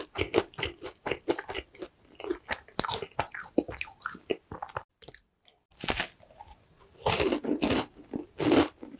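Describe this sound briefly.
Close-miked crunchy bites and chewing of orandah, a Korean candy of puffed grains bound with syrup: dense runs of crisp crunches.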